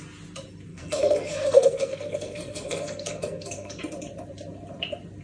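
Beer poured from a can into a glass, starting about half a second in and trailing off over the next few seconds.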